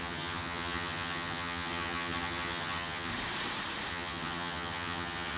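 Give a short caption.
Heavy rain falling steadily during a thunderstorm, an even hiss.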